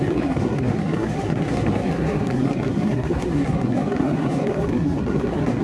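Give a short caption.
Steady road noise inside a moving car: engine and tyres making a low, even rumble.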